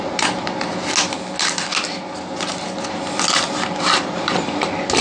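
A small cardboard box being opened by hand and a coiled thermometer sensor wire pulled out of it: scattered light clicks and rustles of card and cable over a faint steady hum.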